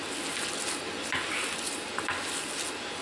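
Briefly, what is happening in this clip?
A hand squishing and kneading a mashed potato and corn filling in a glass bowl, a soft steady rustle.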